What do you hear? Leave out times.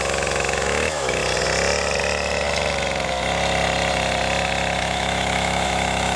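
Large Stihl chainsaw with a long bar running at high speed while cutting into a log, its engine pitch dipping briefly and recovering a few times as the chain takes load.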